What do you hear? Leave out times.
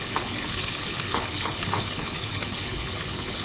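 Onions frying in hot oil in a pan with ginger and garlic, sizzling steadily while they are stirred.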